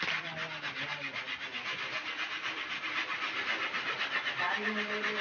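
Coconut flesh being grated by hand on a grater: a steady run of quick, even rasping strokes.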